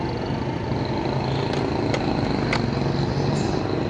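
An engine running steadily at idle, with three sharp clicks near the middle from the shift mechanism of a FAW truck gearbox as it is worked through its gears.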